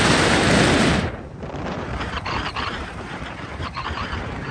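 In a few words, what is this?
wind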